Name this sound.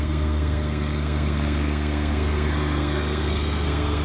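tractor engine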